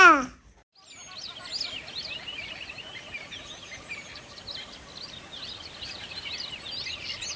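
A toddler's short call with a falling pitch, cut off abruptly, then after a brief gap a dense chorus of many small birds chirping.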